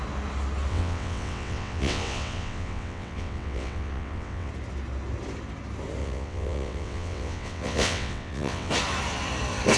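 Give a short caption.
Yamaha YZ250 two-stroke motocross bike out on a ride.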